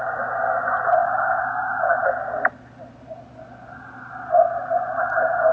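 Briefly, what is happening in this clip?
Yaesu FTdx5000MP receiver audio on the 40-metre band, heard through a narrow DSP filter of about 1.1 kHz: muffled, unintelligible single-sideband voices and band noise.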